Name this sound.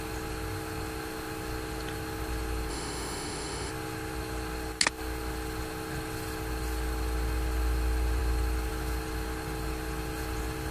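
room tone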